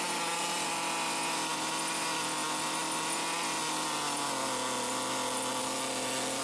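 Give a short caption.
Small two-stroke engine of a Chinese 1E44F-5 brush cutter, freshly fitted with a new cylinder and piston, idling.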